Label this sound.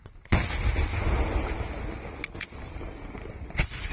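fireworks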